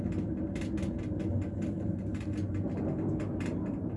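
Cable car cabin riding along its cable: a steady low rumble with a faint hum, broken by irregular clicks and rattles.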